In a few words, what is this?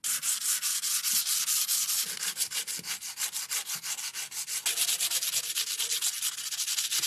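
sanding sponge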